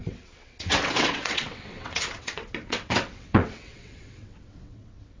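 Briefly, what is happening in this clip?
Handling noises from a person moving about a small room: scattered knocks and thumps with rustling.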